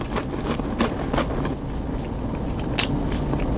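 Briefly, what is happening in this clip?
Potato chips crunched between the teeth: sharp, crackly crunches in clusters.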